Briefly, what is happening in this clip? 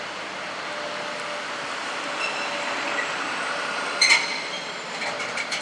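Street traffic with lorries passing, mixed with a hydraulic excavator working.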